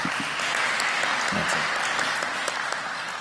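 Audience applauding, the clapping rising quickly at the start and then slowly dying away.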